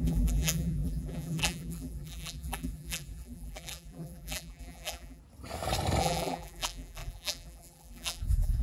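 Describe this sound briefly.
A mule's front hoof being handled and picked, with irregular small clicks and scrapes.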